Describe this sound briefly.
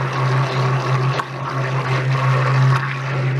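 Handheld stick blender running in a plastic beaker of thick cold process soap batter.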